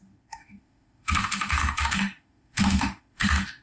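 Computer keyboard typing: a quick run of keystrokes about a second in, then two short bursts of keys.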